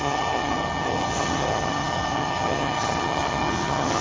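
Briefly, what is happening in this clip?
Full-scale working model of a Lancaster main undercarriage retracting under power.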